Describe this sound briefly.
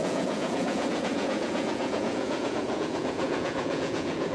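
South African Railways Class GMAM Garratt articulated steam locomotive running past under steam.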